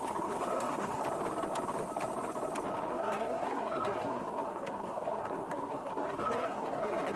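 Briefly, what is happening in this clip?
1916 Ransomes, Sims & Jefferies steam traction engine running, a steady fast mechanical clatter with a faint steady high tone over it.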